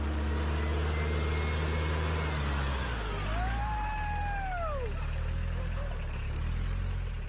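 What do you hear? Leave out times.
4x4 off-road vehicle's engine revving hard under load as it drives through a trail obstacle.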